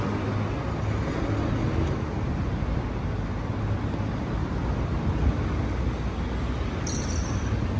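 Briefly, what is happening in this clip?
Steady city street traffic noise: the rumble and hiss of cars passing along the road.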